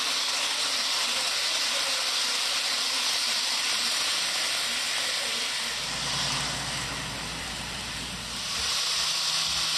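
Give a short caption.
HO scale model trains running on track.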